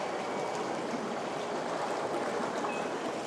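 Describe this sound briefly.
Water jets of an acrylic double massage bathtub running, with the filled tub's water churning and bubbling.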